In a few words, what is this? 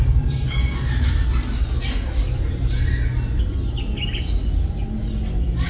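bird, water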